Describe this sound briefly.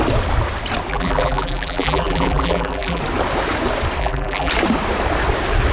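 Kayak paddle strokes dipping and splashing in river water, irregular.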